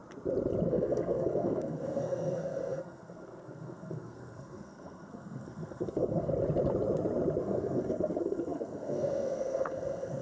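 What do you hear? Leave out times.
Scuba diver breathing through a regulator underwater.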